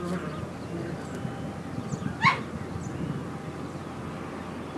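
A six-week-old rough-haired Dutch Shepherd puppy gives one short, high yip about two and a half seconds in while play-wrestling with its littermate.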